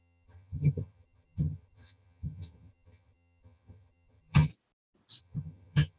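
Computer keyboard keystrokes as numbers are typed in and entered: about a dozen separate, irregular clicks, the loudest about four and a half seconds in and again near the end.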